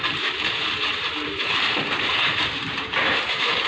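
Plastic-gloved hands squishing and kneading chicken leg pieces in a wet spice marinade in a glass dish, an irregular crinkling, squelching rustle. A single short, sharp knock about three seconds in.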